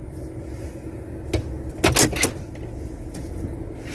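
Cab of a 2010 Chevrolet Avalanche with its 5.3-litre V8 idling as a steady low rumble and faint hum. A few sharp clicks and taps cut through it, the loudest a quick cluster about two seconds in.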